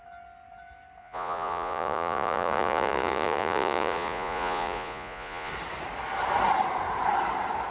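Level-crossing warning signal sounding with steady tones, then an abrupt cut about one and a half seconds in to a Keisei electric commuter train passing at close range: a loud steady rush of wheels and running gear on the track that swells twice.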